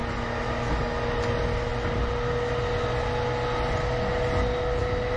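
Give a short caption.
Running noise of an electric commuter train heard from inside the car: a steady rumble of wheels on rails, with a whine that rises slowly in pitch. Two short sharp clicks come in the later part.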